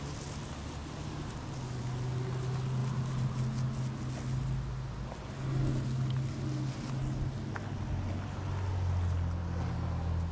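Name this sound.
car engine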